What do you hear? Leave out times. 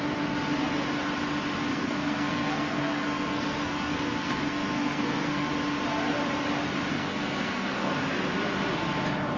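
Steady running noise of an HDPE pipe extrusion line: motors, pumps and fans of the haul-off and cooling tanks humming with a few steady tones over a hiss.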